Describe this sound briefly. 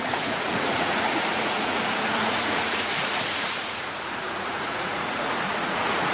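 Ocean surf washing onto a beach.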